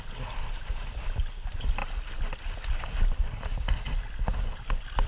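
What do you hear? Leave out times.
Shallow stream water rushing over riffles, with a low rumble of wind buffeting the microphone. Scattered light clicks come from a spinning reel being wound as a hooked trout is played.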